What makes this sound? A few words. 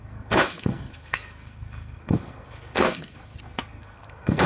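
rifle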